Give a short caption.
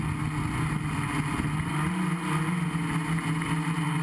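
Gaui 500X quadcopter's electric motors and propellers buzzing steadily in flight, heard from the camera mounted on the craft, with the pitch shifting a little now and then.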